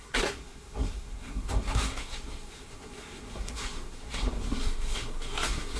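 Husk being peeled and torn off an ear of corn that has been cooked in its husk in the microwave: irregular rustling and crackling tears, the loudest about half a second in, over a low steady hum.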